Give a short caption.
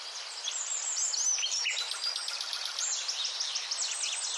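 Several songbirds singing and calling: overlapping high trills and chirping phrases.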